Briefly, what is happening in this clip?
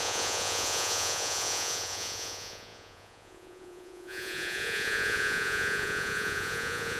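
A person breathing through the nose.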